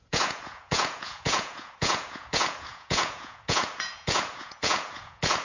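Wilson Combat AR9-G 9mm carbine firing semi-automatic: ten shots at a steady pace of about two a second, each followed by a short echo. The gun is cycling without a stoppage.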